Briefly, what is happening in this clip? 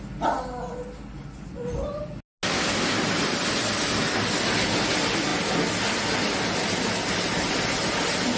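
A small wet dog gives a few short whimpers. After a sudden cut, a pet grooming blower dryer runs steadily as a loud, even rush of air.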